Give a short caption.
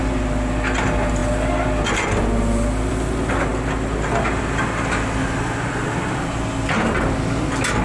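Hitachi long-reach excavator's diesel engine running steadily under hydraulic load, with repeated sharp knocks and clanks from the boom and bucket as it digs in the riverbed.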